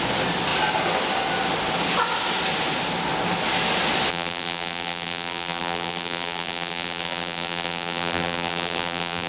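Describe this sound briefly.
Steady industrial machinery noise from an aluminum cookware production line: a continuous hiss and hum with a steady whine, and a few faint clicks and knocks now and then.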